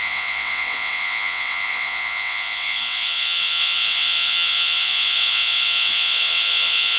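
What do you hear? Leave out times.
Four Märklin model SBB Re 6/6 and Ae 6/6 electric locomotives with ESU sound running together under a heavy ore train.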